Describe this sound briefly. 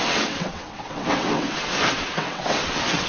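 Plastic shipping bag crinkling and rustling in irregular crackles as it is cut open with scissors and pulled off a shoebox.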